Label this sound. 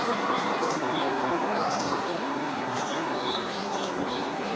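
jet airliner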